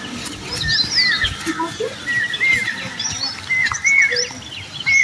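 Birds chirping faintly in the background: short arched calls, often in quick pairs, repeated throughout.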